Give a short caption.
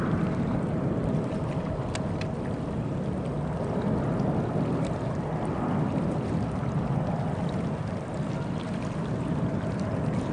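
Boeing 777's twin jet engines passing on final approach: a steady low rumble that swells and eases, with a faint steady whine above it.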